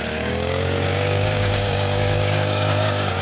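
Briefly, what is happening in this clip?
A small engine running continuously.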